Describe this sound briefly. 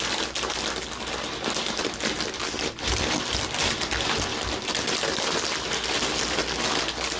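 A crinkly plastic bag of caramel rice crisps being squeezed and handled: dense, continuous crinkling and crackling.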